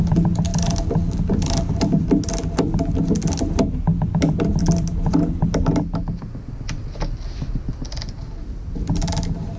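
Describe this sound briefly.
A socket ratchet clicks rapidly as it runs the oil pan bolts down against the new gasket. The clicking comes in two long spells, with a sparser stretch between them.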